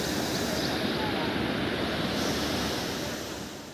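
River water rushing over a low dam spillway, a steady wash, with wind on the microphone. It fades out near the end.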